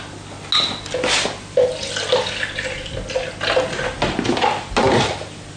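Milk poured from a plastic jug into a saucepan, splashing in uneven pulses, with a sharp click about a second in.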